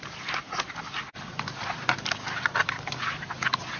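Wet squelching and smacking of hands kneading and turning raw fish steaks in a pan: a quick, irregular patter of short wet clicks.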